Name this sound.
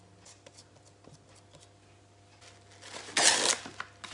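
cling film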